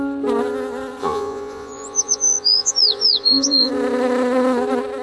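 Layered buzzing drone of several steady tones that shift pitch in steps every second or so, with a quick run of high chirps about one and a half seconds in.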